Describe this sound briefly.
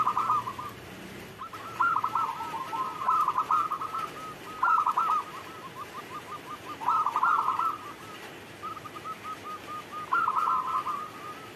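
Zebra dove (perkutut) cooing.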